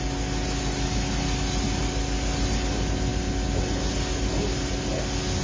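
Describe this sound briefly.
FOTING electric pressure washer spraying water through an orange nozzle tip: a steady hiss of spray over the motor's hum.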